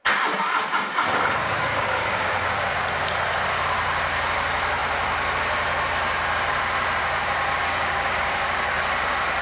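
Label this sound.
motorcycle engine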